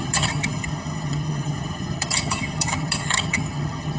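A metal spoon clinking and scraping against a glass bowl as ghee is scooped out into a frying pan: a few light clicks, most of them bunched from about two seconds in, over a low steady hum.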